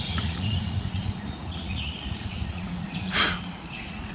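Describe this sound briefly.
Birds chirping over a steady low outdoor rumble.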